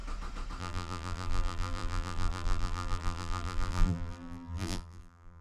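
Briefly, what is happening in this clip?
Renault 1.5 dCi four-cylinder diesel engine cranking on its starter in several long bursts with short pauses, turning over without catching. The fuel system still holds air after the fuel pipes and pump were disconnected and needs priming with the hand bulb.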